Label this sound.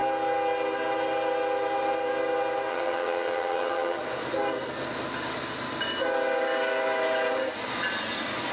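train horn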